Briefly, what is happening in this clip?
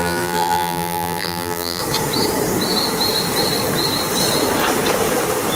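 Shallow water flowing quietly through a concrete irrigation canal.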